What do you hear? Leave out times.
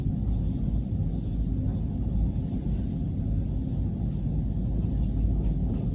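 Dry-erase marker writing on a whiteboard, a run of faint short strokes, over a steady low rumble that is the loudest sound.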